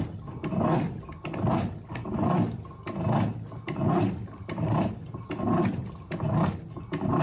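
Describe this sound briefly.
Electrolux Turbo Acqua Jet 15.2 kg direct-drive top-loading washing machine in its agitation stage.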